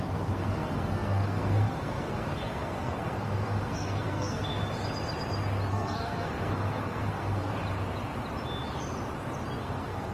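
Low rumble of an approaching CN freight train's diesel locomotive, with cars driving across the level crossing in front of it and birds chirping.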